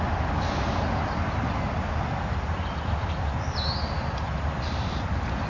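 Outdoor ambience: a steady low background rumble, with a few faint, short bird chirps scattered through it.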